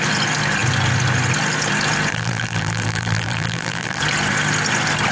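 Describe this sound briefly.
Aquarium air stone bubbling steadily underwater, with a low hum underneath that swells in several short stretches.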